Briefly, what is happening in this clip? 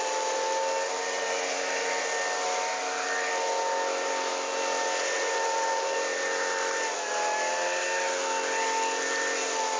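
Backpack gasoline leaf blower running hard: its small engine whines steadily over a rush of blown air, the pitch dipping briefly and climbing back a few times as the throttle is eased and opened again.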